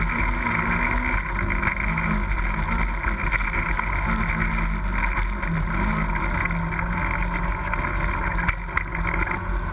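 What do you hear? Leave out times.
Polaris RZR XP side-by-side's twin-cylinder engine running under load as it crawls a rough trail, its pitch rising and falling with the throttle.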